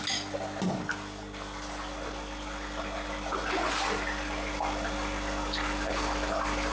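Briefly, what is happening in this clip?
Feed thrown into a large aquarium.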